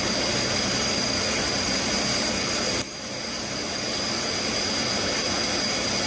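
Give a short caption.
CNC vertical milling machine cutting a metal brake caliper bracket under flood coolant.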